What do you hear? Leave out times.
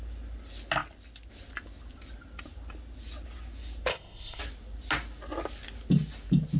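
Soup being ladled from a large cooking pot into an enamel bowl: broth dripping and splashing, with short clicks and knocks, over a low steady hum.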